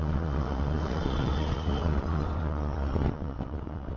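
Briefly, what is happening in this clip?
Noise of a moving vehicle in city traffic: a steady low engine drone with road noise.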